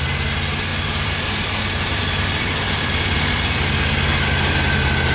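Triumph Tiger 900 Rally Pro's three-cylinder engine catching right at the start and idling steadily.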